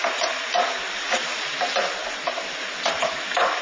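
A cooking utensil knocking and scraping irregularly against a skillet as food is stirred, about nine sharp clicks over a faint steady sizzle.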